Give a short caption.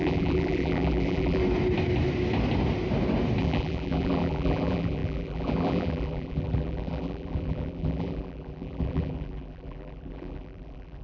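Meitetsu 5000 series electric train pulling away from the platform and accelerating past, its motor whine rising slowly in pitch over the wheels clattering on the rail joints.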